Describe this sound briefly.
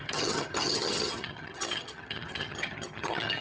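Glass marbles rolling down a wooden zigzag marble slope: a continuous rolling rattle with many sharp clicks and knocks as they hit the wooden bends of the track.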